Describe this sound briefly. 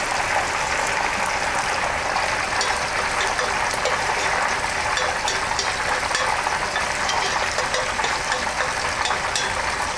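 Food sizzling in pans on a stove: a steady frying hiss with small scattered crackles, from chopped shallots and pieces of salt cod cooking in fat.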